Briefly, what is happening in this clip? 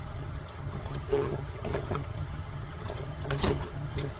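A metal ladle stirring thick curry with chunks of potato in a metal pot: soft squelching of the stew.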